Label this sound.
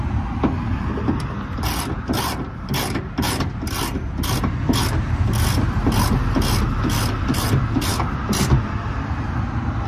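ratchet wrench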